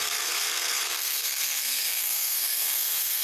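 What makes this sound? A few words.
angle grinder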